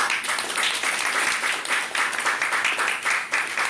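Audience applauding: many hands clapping densely and steadily.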